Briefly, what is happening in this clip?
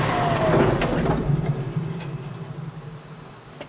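John Deere 6150R tractor's six-cylinder diesel engine idling, heard from inside the cab, with the engine still cold.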